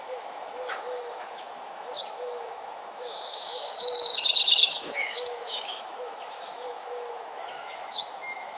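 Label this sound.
bird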